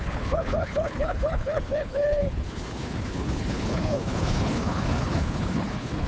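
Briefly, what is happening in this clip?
Surf breaking and washing up a sand beach, with wind buffeting the microphone.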